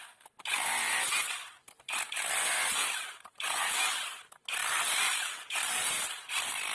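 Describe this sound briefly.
Cordless brushless SDS rotary hammer (OSUKA OSRH-26) in hammer-only chisel mode, a flat chisel bit pounding and breaking up a concrete slab.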